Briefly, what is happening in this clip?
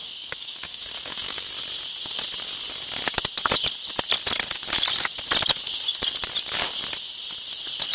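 Hand tools working on an ATV's rear rack and bodywork: scattered light clicks and clinks of wrenches and bolts on metal.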